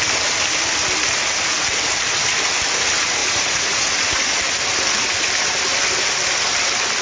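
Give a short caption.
Fountain spray falling and splashing steadily onto a shallow tiled pool, a continuous even hiss of drops hitting the water.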